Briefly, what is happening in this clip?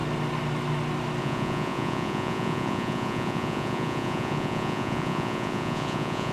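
Microwave oven running.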